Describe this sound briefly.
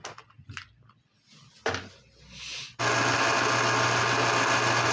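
Irregular crackling and clattering as pieces are handled and dropped into the grinder.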